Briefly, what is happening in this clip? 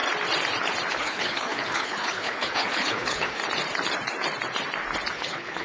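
Audience applauding.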